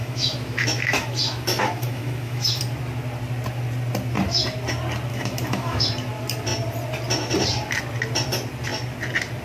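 Scattered small clicks and taps of precision repair tools against a smartphone's opened frame and internal parts, over a steady low hum.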